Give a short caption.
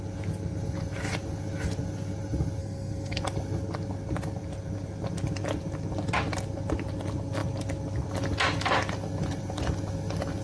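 Thick tomato ketchup simmering down in a kadhai: a steady scatter of small pops and clicks from bubbles bursting and the plastic spoon stirring against the pan.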